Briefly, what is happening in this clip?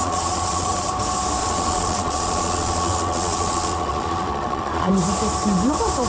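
Hose-fed spray gun on an extension pole hissing as it sprays coating onto a wall.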